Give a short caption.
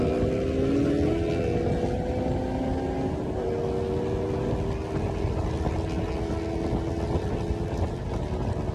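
Suzuki Bandit inline-four motorcycle engine under way.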